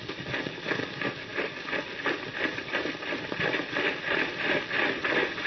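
Rhythmic footfalls, about three a second, growing louder toward the end, like a group of people marching or jogging.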